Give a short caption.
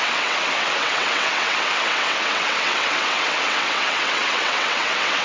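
Steady rushing of flowing river water, an even hiss without any distinct splashes or knocks.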